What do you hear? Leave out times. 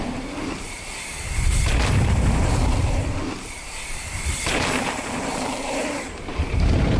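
Mountain bike tyres rolling and skidding over loose gravel and dirt as a rider passes close by, several times, each pass a swell of rumble and hiss.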